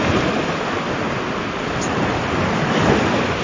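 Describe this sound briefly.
Surf breaking and washing up a sand beach in a steady rush, with wind buffeting the microphone.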